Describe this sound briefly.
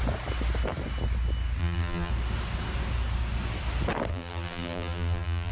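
Wind buffeting the microphone on the deck of a car ferry under way, a heavy low rumble with constant gusty crackle, over the rush of the sea.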